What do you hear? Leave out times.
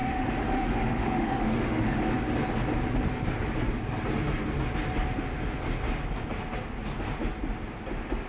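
A freight train hauled by an EF210 electric locomotive passes close by at speed.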